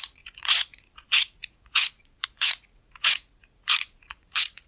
Ratchet Wrench Fast Multiple
A socket wrench ratcheted at a fast speed. 2 more variations of this sound can be found in the same pack "Tools". Those are at an average and slow speed.
changing, crank, cranking, mechanic, ratcheting, repair, tire, tool, worker, working